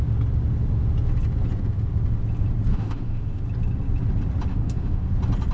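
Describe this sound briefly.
Mercedes Actros truck's diesel engine and tyre noise heard from inside the cab while driving, a steady low drone with a few brief clicks scattered through it.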